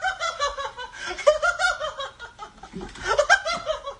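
A person laughing in repeated short bursts, breaking off suddenly near the end.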